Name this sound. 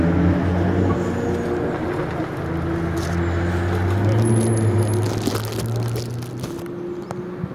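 race car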